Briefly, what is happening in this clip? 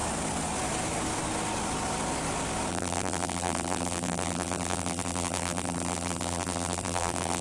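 The four Wright R-1820 Cyclone radial engines and propellers of a B-17 Flying Fortress in cruising flight, heard from inside the bomber's glazed nose. A steady deep drone under a constant rushing hiss.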